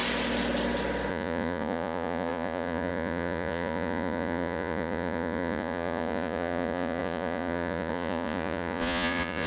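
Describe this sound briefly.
Angle bar roll-bending machine running with a steady motor hum as a steel bar is rolled into a ring between its rollers. Occasional sharp metallic clanks from the bar striking the machine ring out over the hum.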